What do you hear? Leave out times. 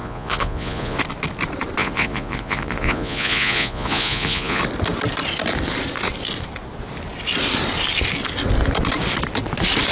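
Wooden skis scraping over the icy crust of a frozen lake, with the ski pole tips clicking against the ice.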